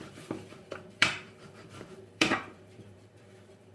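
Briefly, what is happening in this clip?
A plastic rolling pin rolling out dough on a countertop, with a low rubbing sound and several sharp knocks of the pin on the counter.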